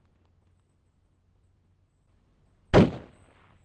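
A single rifle shot from a Savage 12 LRP in .260 Remington, about three seconds in: one sharp crack that dies away over nearly a second.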